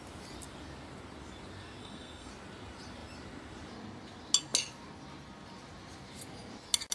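A metal spoon clinking against a dish of boiled black chickpeas, over steady low background noise. There are two sharp clinks about two-thirds of the way through and a quick run of three near the end.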